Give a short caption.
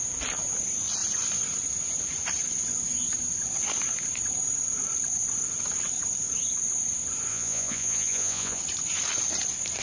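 Night insects calling: a steady high-pitched trill that never breaks.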